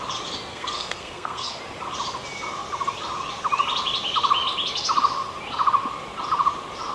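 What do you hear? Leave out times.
Wild jungle birds calling.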